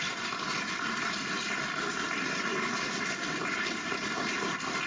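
Audience applauding steadily, a hall full of people clapping in approval of the proposed board members' re-election.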